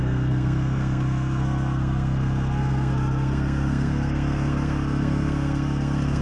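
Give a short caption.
Quad bike engine running steadily while being ridden across a field.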